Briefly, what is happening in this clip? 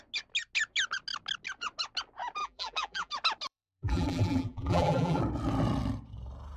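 A run of different animal calls, one after another.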